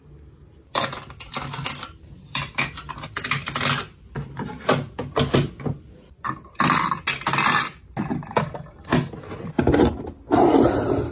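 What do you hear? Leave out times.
Small items being picked up, moved and set down in a dresser drawer.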